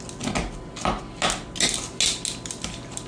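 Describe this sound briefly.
Metal fork clinking and scraping against a ceramic mixing bowl in quick, irregular strokes, crushing saltine crackers into a wet salmon mixture.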